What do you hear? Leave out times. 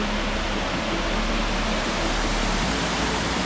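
Waterfall on a mountain stream: water pouring and splashing with a steady, even rush.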